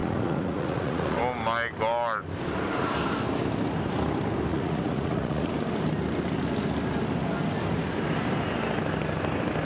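Motorcycle engine running at a steady pace while riding, under a constant rush of wind and road noise. A voice speaks briefly about one and a half seconds in.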